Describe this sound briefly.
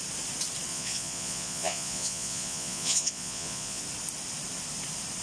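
Wild boar rooting and chewing in dry leaf litter: a few scattered crunches and rustles.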